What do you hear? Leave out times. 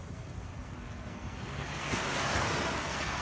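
Ocean surf washing in.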